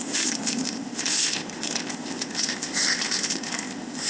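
Thin clear polythene sheet crinkling in irregular rustles as it is rolled up tightly by hand into a strip of grafting tape.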